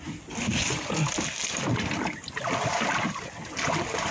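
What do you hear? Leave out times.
A few sharp knocks.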